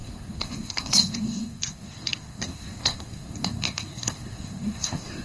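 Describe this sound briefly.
Plastic LEGO bricks being handled and pressed together by hand: irregular small clicks, snaps and scrapes.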